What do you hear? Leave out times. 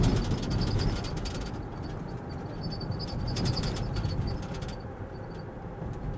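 Road noise inside a moving car's cabin.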